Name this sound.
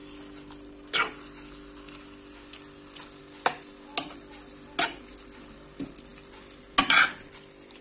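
frying food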